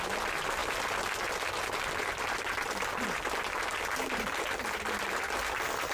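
Dense applause from a crowd, many hands clapping at once, steady and loud.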